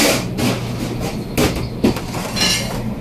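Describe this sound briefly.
Kitchen work clatter over a steady low hum.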